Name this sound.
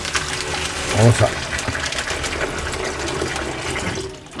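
water tap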